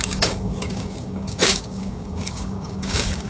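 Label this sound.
shrink wrap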